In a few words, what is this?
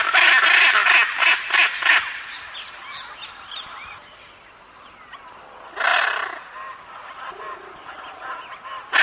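macaw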